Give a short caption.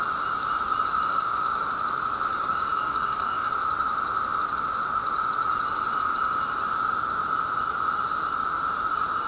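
Chorus of Brood X periodical cicadas: one steady, unbroken droning whine, with a fainter, higher pulsing buzz over it.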